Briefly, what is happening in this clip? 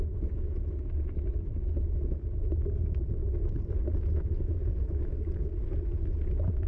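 Wind buffeting an action camera's microphone and mountain-bike tyres rolling on a gravel track, a steady low rumble.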